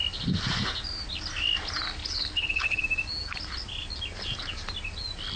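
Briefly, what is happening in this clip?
Several small songbirds singing and chirping together in a continuous chorus of quick high notes.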